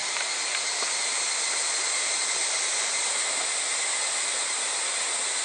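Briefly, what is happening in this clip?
Steady chorus of insects shrilling, a high held drone made of several even tones.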